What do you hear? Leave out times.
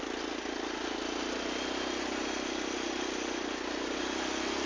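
Linhai ATV engine running steadily under way, heard from on the quad.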